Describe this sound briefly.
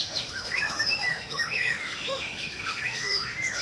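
White-rumped shama singing loudly: an unbroken run of fast whistled glides, trills and chattering phrases, with other caged birds singing at the same time.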